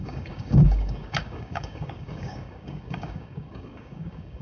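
Handling noise from a Canon Autoboy Epo compact film camera as a CR123A battery is pushed into its battery compartment: one dull thump just under a second in, then a sharp plastic click and a few lighter clicks.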